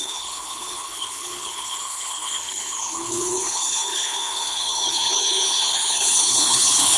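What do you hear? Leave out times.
Kubota tractor's diesel engine running under load while its rear rotary tiller churns wet paddy mud, with a steady low hum under a loud hissing, splashing wash.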